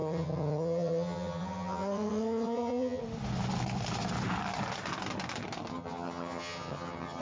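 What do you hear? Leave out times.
Rally car engines at full throttle on a tarmac stage, revving up and changing gear several times.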